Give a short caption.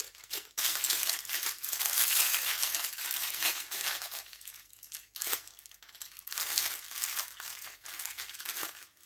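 Plastic piping bag crinkling and rustling in faint, irregular bursts as whipped cream is filled into it.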